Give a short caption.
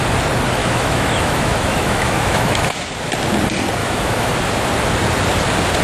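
Steady wind noise on the microphone outdoors.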